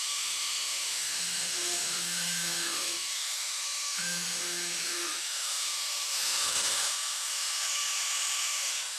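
Angle grinder with an abrasive disc running at speed against a car's steel body panel, grinding off the paint. Its motor winds down about nine seconds in.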